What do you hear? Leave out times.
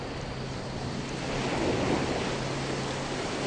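Steady rushing outdoor noise.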